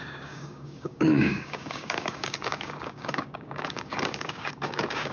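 Crinkling of a plastic soft-bait bag being handled in the hands, many quick little crackles. A short murmur from a man's voice about a second in.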